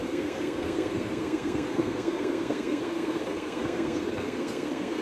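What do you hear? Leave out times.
Steady low rumbling background noise, even throughout.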